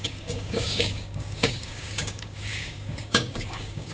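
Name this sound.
handling noise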